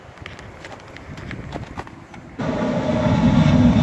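Airplane flying over, a loud steady rumble with a low droning hum that comes in suddenly about two and a half seconds in. Before it, faint outdoor background with a few light clicks.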